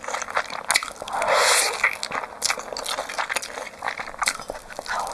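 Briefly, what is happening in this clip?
Close-miked eating sounds of inari sushi, fried tofu pouches of rice with creamy and shredded toppings, being bitten and chewed: a dense run of small wet clicks and crackles.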